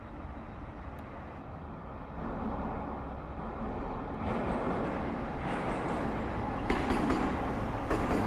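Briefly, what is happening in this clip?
Freightliner Class 70 diesel locomotive running light past at speed.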